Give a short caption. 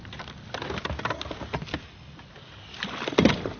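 Scattered knocks, clicks and rustling of someone moving about and handling fishing gear in a small boat.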